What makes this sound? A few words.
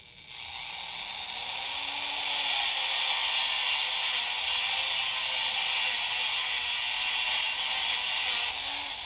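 rotary tool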